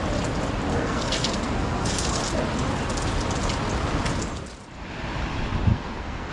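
Wind buffeting the microphone with rain, a steady rushing noise with gusty hissing streaks. It dips briefly about four and a half seconds in, then carries on quieter, with a single short thump soon after.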